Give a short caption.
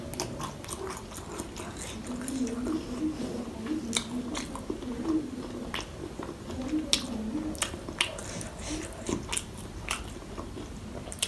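Close-miked biting and chewing of crisp fried momos (fried dumplings), with many sharp wet mouth clicks and some crunching.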